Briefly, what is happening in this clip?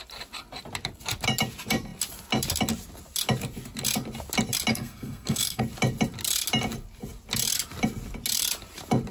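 Ratchet wrench clicking as it is swung back and forth to drive a spark plug home.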